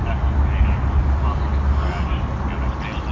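Wind rumbling on the phone's microphone, with faint indistinct distant voices and scattered short high calls.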